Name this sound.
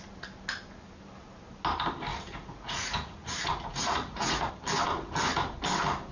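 ratchet wrench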